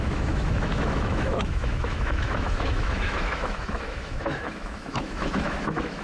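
Mountain bike rolling along a dry dirt singletrack: tyre noise on dirt and stones and wind on the microphone, with sharp knocks from the bike over the ground, one about one and a half seconds in and a louder one about five seconds in.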